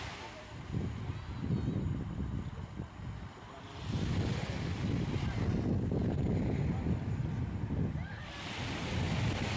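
Small waves breaking and washing up a sandy shore, each wash swelling and fading about every four to five seconds, with wind rumbling on the microphone underneath.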